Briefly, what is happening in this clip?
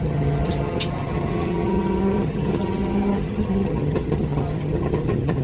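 A rally car's engine, heard from inside the cabin, revving hard through the gears.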